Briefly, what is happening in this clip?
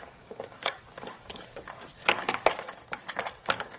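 Irregular light metallic clicks and clinks of small fasteners and a hand tool being handled while reassembling the battery housing.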